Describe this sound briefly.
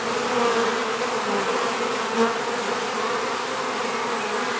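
Honey bees buzzing at a busy hive entrance: a steady hum of many wings, with a few brief louder buzzes as single bees fly close by. The colony is foraging hard, bringing in pollen and nectar.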